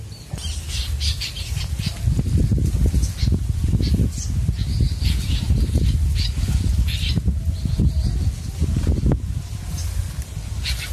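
Wild birds calling in short, high chirps through the canopy, over loud, uneven low rumbling and knocks from a handheld phone camera being moved about. The rumbling is heaviest from about two seconds in until about nine and a half seconds in.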